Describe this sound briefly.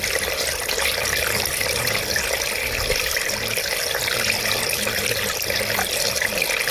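Small shallow mountain stream running over rocks, a steady splashing trickle of water.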